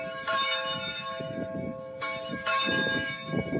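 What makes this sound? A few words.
church bell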